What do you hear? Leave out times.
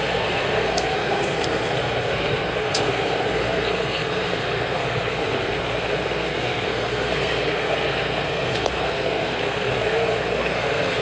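Ballpark crowd ambience: a steady murmur of many voices, broken by a few sharp knocks.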